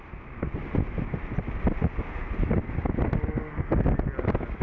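Strong, gusty wind buffeting the camera's microphone, a continuous rumbling roar with irregular thumps.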